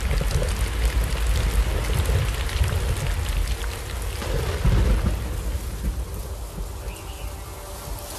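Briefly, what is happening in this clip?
Thunderstorm: steady rain with thunder. The rain builds.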